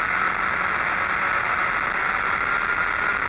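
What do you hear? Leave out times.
Go-kart engine running hard at speed, its pitch slowly climbing as the kart accelerates.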